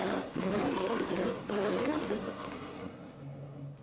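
Aerial fireworks: a quick run of shells bursting with dense crackling, which dies away about three seconds in.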